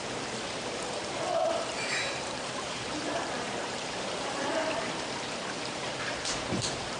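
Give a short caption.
Steady rush of water running into and bubbling through live-fish tanks, with faint voices and a few sharp knocks and clatters.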